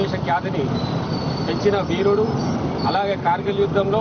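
A man speaking Telugu into a microphone, over low street traffic noise.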